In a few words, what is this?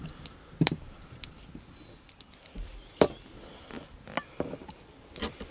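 handling noise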